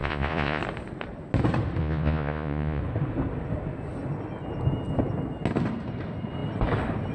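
Aerial firework shells bursting: a rapid crackle of many small pops at the start, a sharp boom about one and a half seconds in, the loudest, and two more booms near the end, over a steady low rumble.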